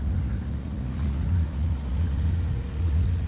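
Sailing yacht's inboard engine running slowly with a steady low drone, pushing the boat gently through a narrow harbour entrance. A short click comes just after the start.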